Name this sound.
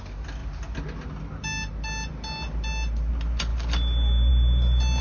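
warning buzzer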